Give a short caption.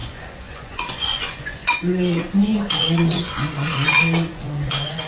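Kitchen utensils and dishes clinking and knocking in scattered sharp clicks during food preparation, with a low voice humming a tune in short phrases between them.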